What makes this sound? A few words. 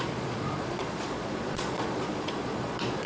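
screwdriver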